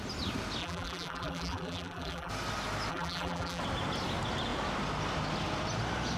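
Birds chirping: many short, high, downward-sliding chirps, several a second, over a steady rushing background noise.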